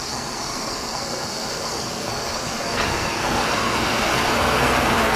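A passenger bus approaching and drawing close, its engine and tyre noise a steady rush that grows louder throughout, with a sudden step up about two and a half seconds in.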